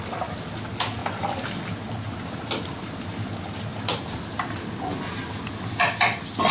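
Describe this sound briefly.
Aluminium pot lids and a metal ladle clanking and scraping against large aluminium cooking pots as curries are uncovered and stirred, in irregular knocks over a steady low kitchen hum.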